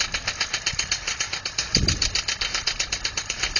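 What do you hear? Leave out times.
Paramotor's small two-stroke engine idling steadily, a fast, even pulsing buzz.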